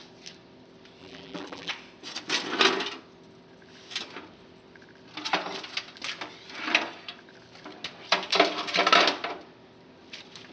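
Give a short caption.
Loose broken pieces rattling inside a CRT monitor's case as it is lifted, carried and set down on concrete, in several separate bursts.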